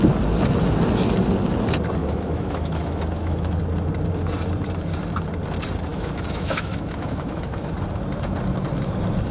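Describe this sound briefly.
Inside a car stopped in the rain.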